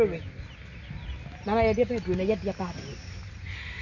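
Speech only: voices talking in two short phrases, one with a sharp rising exclamation, over a steady low background noise.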